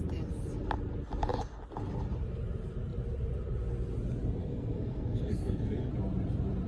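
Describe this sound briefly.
Steady low rumble of road and engine noise inside a moving car.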